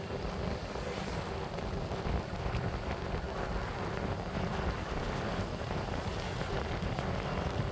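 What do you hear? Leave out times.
Motorbike riding along a paved road: its engine running steadily under wind and road noise on the bike-mounted microphone.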